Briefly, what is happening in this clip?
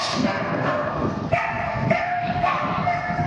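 A dog barking over and over in short, quick barks, almost without a break.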